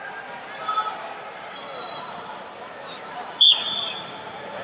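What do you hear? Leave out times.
Wrestling shoes squeaking again and again on the mat as two wrestlers scuffle on their feet, over the low murmur of a large hall.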